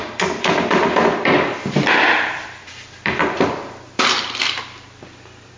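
White-headed mallet knocking on a wooden panel on the workbench: a quick run of taps over the first two seconds, then four more spaced-out knocks before about the five-second mark.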